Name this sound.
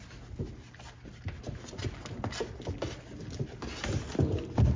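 puppy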